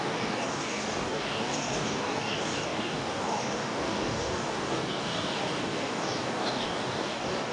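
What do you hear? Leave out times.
Natural outdoor ambience: a steady rushing noise with birds giving many short, high chirps and repeated lower notes throughout.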